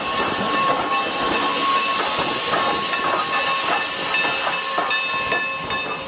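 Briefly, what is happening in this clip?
Norfolk & Western 4-8-0 steam locomotive No. 475 moving slowly in reverse, with a steady hiss of steam and irregular clanks and clicks from its running gear and wheels on the rails.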